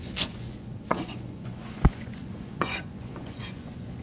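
A few faint, irregular knife taps on a wooden cutting board as fresh parsley is rough-chopped, over near-silent room tone.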